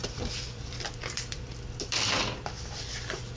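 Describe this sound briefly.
Hands handling cardstock recipe cards and a glue bottle: light taps and paper clicks.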